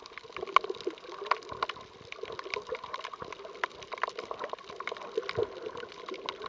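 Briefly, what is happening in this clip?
Underwater sound picked up by an action camera over a shallow coral reef: muffled water movement with many scattered sharp clicks and crackles.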